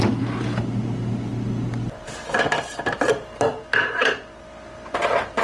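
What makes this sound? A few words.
ice cubes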